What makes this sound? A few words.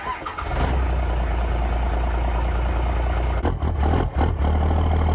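truck exhaust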